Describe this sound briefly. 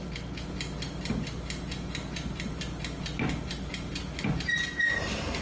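A steady low hum with scattered knocks and clatters of handling.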